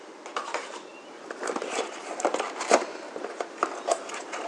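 Plastic wrapping and a cardboard box handled by hands: irregular crinkles and clicks, with a sharp click near the end.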